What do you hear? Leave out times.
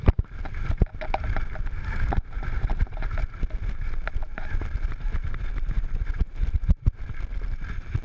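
Canyon Torque FRX downhill mountain bike running fast down a dry, stony dirt trail: a continuous rush of tyre and wind noise on the camera microphone, broken by constant rattles and sharp knocks from the bike over the rough ground.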